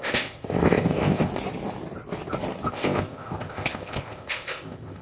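Two Airedale terriers scuffling on a car's back seat: paws scrabbling and thumping on the quilted seat cover, with irregular knocks and clicks.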